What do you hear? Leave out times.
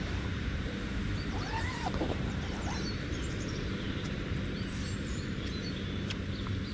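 Birds singing and calling: many short, high chirps throughout.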